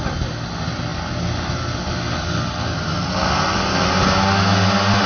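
Four speedway bikes' 500 cc single-cylinder methanol engines revving together on the start line, growing louder about halfway through as the riders open up for the start.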